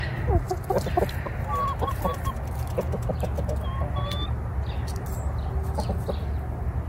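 Hens clucking softly: short low calls in clusters about a second in and again around three to four seconds in, over a steady low hum.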